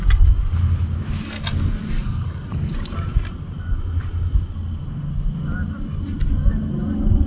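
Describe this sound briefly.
Steady high-pitched chorus of insects, running evenly throughout, over a low rumble and a few light knocks from the kayak and paddle.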